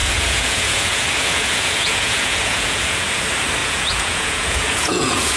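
Water running steadily from an outlet at a ground-fed water source, with decent flow but weak pressure, heard as a low even rush. A brief louder sound comes about four and a half seconds in.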